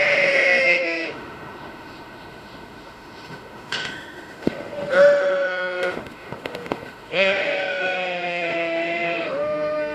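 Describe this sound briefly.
Sheep bleating.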